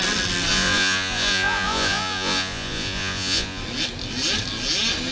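Several dirt bike engines revving up and down as they ride around a motocross track, their pitch repeatedly rising and falling.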